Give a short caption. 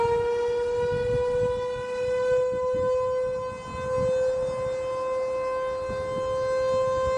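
ASC T-128 outdoor warning siren sounding the steady Alert signal.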